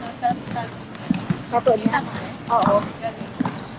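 Basketballs bouncing irregularly on a court floor, a scatter of short knocks, with voices talking over them.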